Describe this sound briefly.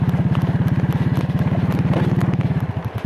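Trail motorcycle engine running with a steady, pulsing beat as the bike is ridden.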